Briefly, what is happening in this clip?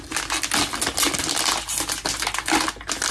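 Metallized plastic potato chip bag (Rap Snacks wavy chips) crinkling and crackling continuously as it is crumpled and folded in the hands.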